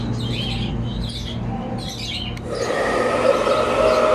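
High chirping calls, then a hand-held hair dryer switches on about two and a half seconds in. It runs with a steady whine, blow-drying the kittens' damp fur.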